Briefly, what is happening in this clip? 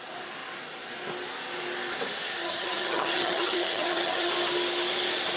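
Steam train running past close by: a loud, steady hiss and rumble of the locomotive and coaches.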